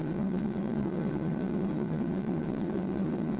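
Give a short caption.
Boeing 737-200's Pratt & Whitney JT8D jet engines running at low taxi power, heard from inside the cabin over the wing: a steady, loud low rumble with a thin whine held at one pitch.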